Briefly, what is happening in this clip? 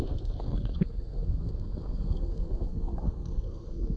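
Muffled water sound heard through a submerged camera housing.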